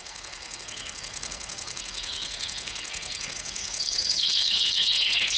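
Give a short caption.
Oblong meadow bush-cricket (Vichetia oblongicollis) stridulating: a very high-pitched, fast and even train of pulses.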